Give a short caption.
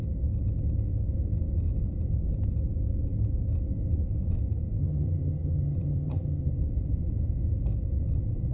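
Boeing 737-900's CFM56-7B jet engines running steadily at low taxi thrust, heard inside the cabin as a deep rumble under a steady high engine whine, with faint clicks now and then as the airliner rolls onto the runway.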